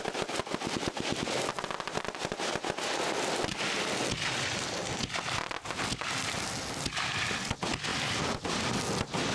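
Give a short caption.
Aerial fireworks shells launching and bursting at close range: a dense, unbroken run of sharp bangs with crackling between them.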